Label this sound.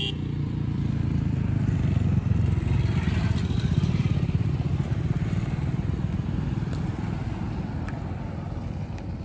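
traffic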